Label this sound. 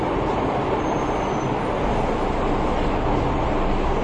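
background noise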